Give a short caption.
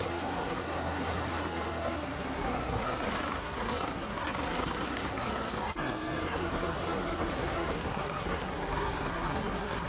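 Diesel engine of a farm tractor fitted with a front dozer blade running steadily and loudly as it pushes soil.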